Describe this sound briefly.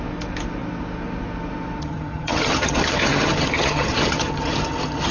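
Irregular rustling and crinkling in several bursts, with scattered light clicks and clinks.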